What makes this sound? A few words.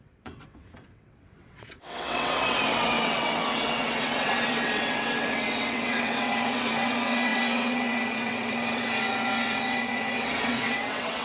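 table saw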